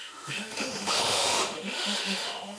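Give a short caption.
Handling noise of a flexible plastic hose being worked into position.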